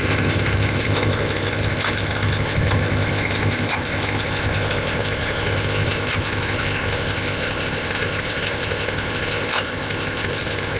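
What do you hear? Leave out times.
Car engine idling steadily, with about ten sharp clicks standing out at irregular intervals: an unidentified engine noise whose source is not yet found.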